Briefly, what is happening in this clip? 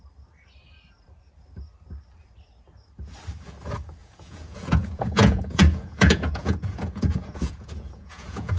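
Plastic cargo-area trim panel being pulled and worked loose by hand: repeated knocks and clicks as the panel and its clips catch on their hooks.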